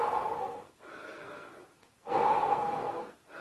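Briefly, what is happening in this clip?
A man breathing deeply and steadily through a held wall sit.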